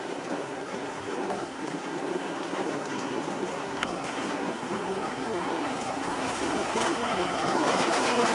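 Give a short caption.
Heavy downpour of rain, a steady rushing hiss of rain falling on surfaces.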